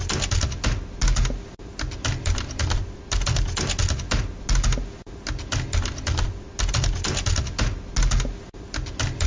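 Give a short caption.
Typing on a keyboard.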